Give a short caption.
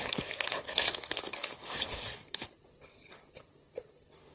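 Plastic candy packaging crinkling and rustling, in two long stretches with a quiet gap between.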